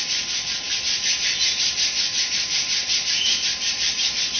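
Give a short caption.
Two palms rubbed together, skin on skin.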